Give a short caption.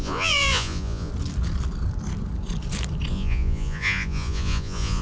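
Cat meowing.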